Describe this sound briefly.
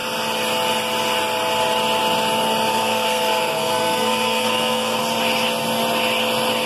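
Upright vacuum cleaner running steadily, a motor whine over a broad rushing hiss, while its hose's brush nozzle is drawn over a cat's fur.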